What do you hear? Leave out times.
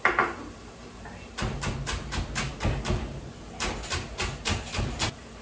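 Chef's knife chopping celery on a wooden cutting board.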